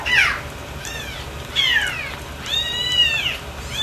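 Very young kittens mewing: about four high, thin cries, most sliding downward in pitch, with the longest one, near the three-second mark, rising and then falling.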